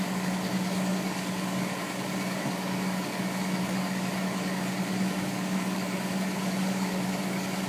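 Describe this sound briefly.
Massey Ferguson 1200 tractor's six-cylinder diesel engine running at a steady working speed while pulling a trailed field sprayer, heard from inside the cab. It makes a constant drone with a strong low hum that dips briefly a few times.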